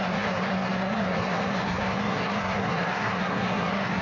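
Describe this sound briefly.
Heavy farm machinery running steadily: first a tractor hauling a silage trailer through deep mud with a low engine drone.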